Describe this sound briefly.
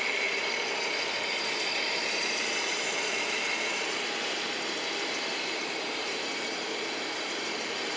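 Mori Seiki engine lathe turning a bar of bearing bronze, its insert taking a light cut.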